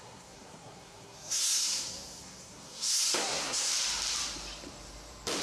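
New Year fireworks going off: a short, high rush about one and a half seconds in, a longer and louder burst from about three seconds, and another that starts suddenly near the end.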